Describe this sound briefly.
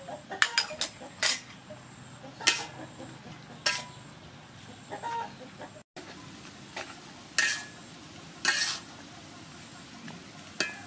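Metal spatula scraping and knocking against an aluminium wok as beef and leafy greens are stir-fried, in sharp, irregular strikes.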